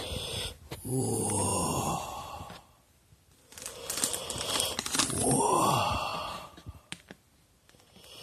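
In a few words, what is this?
person moaning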